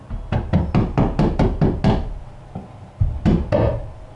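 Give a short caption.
Hammer blows on wooden wall framing.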